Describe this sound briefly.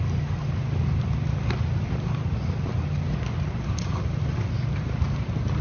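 Hoofbeats of a ridden horse moving around a dirt arena, over a steady low rumble.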